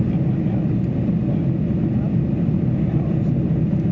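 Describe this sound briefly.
Airliner cabin noise in flight: the jet engines and rushing air make a loud, steady, low rumble.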